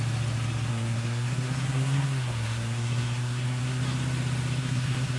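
A vehicle engine running steadily with a constant low drone, its tone shifting slightly about two and a half seconds in.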